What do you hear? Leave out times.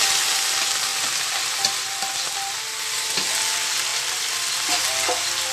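Mung bean sprouts going into hot oil in a metal wok with carrot and bell pepper, sizzling loudly as they land, while a metal spatula stirs them with a few clinks against the pan.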